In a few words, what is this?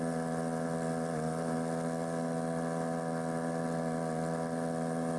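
engine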